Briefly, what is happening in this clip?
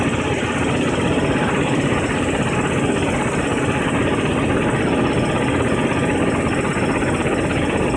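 Pet-food production line running: a steady, continuous machine drone from the conveyors and processing equipment, with no single sound standing out.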